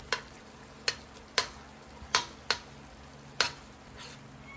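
A large metal spoon stirring black bean paste into beef and vegetables in a stainless steel stockpot, clinking sharply against the pot about seven times at uneven intervals. A steady low cooking sizzle runs underneath.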